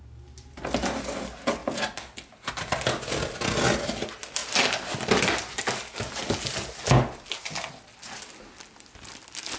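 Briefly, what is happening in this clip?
Unboxing sounds: a cardboard shipping box being opened and plastic packaging crinkling and rustling as parts are pulled out, with irregular crackles and a few dull knocks of cardboard.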